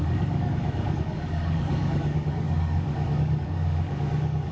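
Pickup truck's swapped, turbocharged LS V8 running low and uneven as the truck creeps forward, its low rumble swelling and fading about once a second.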